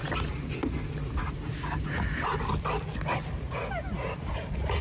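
A dog whining and panting in short, scattered bursts over a steady low hum.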